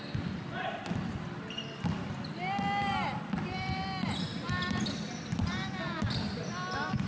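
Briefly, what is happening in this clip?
Basketball shoes squeaking over and over on a hardwood court, short rising-and-falling squeals, with a basketball bouncing in an echoing gym.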